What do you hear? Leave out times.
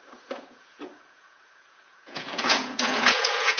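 HP all-in-one inkjet printer starting a photocopy.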